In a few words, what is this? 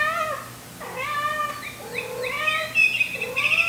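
cat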